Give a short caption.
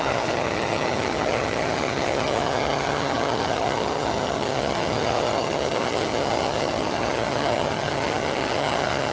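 Freight train of double-deck car-carrier wagons rolling past close at speed: a steady, loud rumble with wheels clicking over rail joints.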